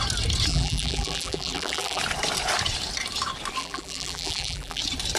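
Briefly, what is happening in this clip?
Live crabs scrabbling in a basin, their legs and shells making irregular clicks and scratches against its sides, with light splashing in the shallow water at the bottom.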